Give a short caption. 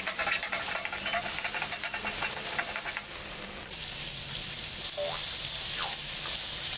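Leeks and pork frying in a hot steel wok, a steady sizzle, while a perforated metal spatula scrapes and stirs against the pan.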